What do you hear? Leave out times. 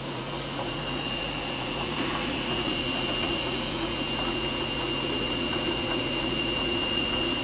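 Samsung Eco Bubble 7 kg washing machine running after repair of its control module, which had left it completely dead.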